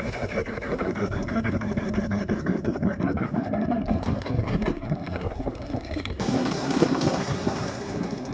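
Gas-powered ice auger running as it drills holes through the lake ice, with ice chips thrown out. The engine note changes abruptly about six seconds in.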